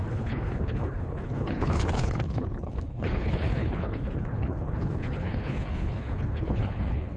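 Wind buffeting the microphone of a bicycle-mounted camera while riding, with the rumble of rolling over the street and small rattles and knocks. About one and a half seconds in, a louder rushing hiss swells briefly.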